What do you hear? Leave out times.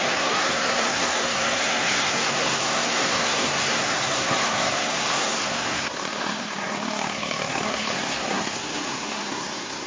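Road traffic on a wet hill road: diesel trucks and motorcycles running past, with a steady hiss over the engines.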